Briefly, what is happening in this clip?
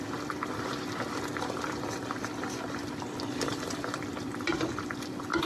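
Mushroom Marsala sauce simmering and bubbling in a frying pan while a spoon stirs it, knocking against the pan a few times, over a steady faint hum.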